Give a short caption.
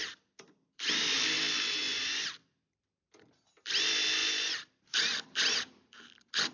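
Cordless drill boring out spot welds along the sheet-steel seam of a Porsche 914 fender, run in stops and starts.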